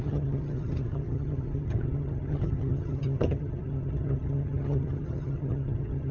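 Semi truck's diesel engine running steadily, heard from inside the cab as a low hum, with a few scattered clicks and knocks from the cab.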